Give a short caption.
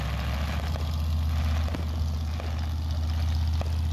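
Aerial fireworks bursting and crackling.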